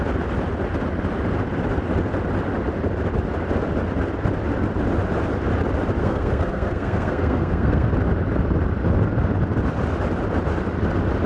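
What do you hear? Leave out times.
Passenger train running at speed, heard from an open window alongside the coaches: a steady rumble of wheels on the rails mixed with the rush of wind.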